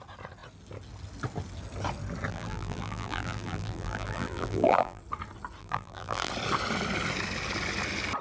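French bulldog yipping and whining, with one loud rising yelp about halfway through. Near the end a garden hose nozzle sprays into the water-filled tank for about two seconds, then cuts off suddenly.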